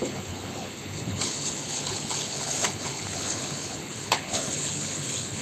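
Clear plastic wrapping crinkling and rustling as it is pulled off a ring light, with a few sharper crackles. The rustling picks up about one and a half seconds in and eases near the end.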